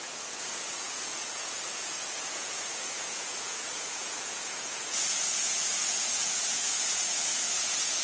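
Stream water rushing over a stone weir, a steady splashing rush. About five seconds in it jumps louder and brighter as a small waterfall pouring into a pool comes close.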